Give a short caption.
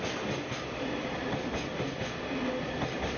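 JR Freight DD51 diesel-hydraulic locomotive passing close by, hauling a long string of Taki tank wagons that roll past with their wheels clicking over the rail joints.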